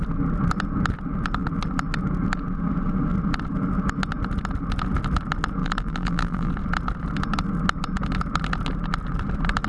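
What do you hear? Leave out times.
Steady wind rush and road noise at a camera carried on a racing bicycle while riding, with frequent small rattling clicks throughout.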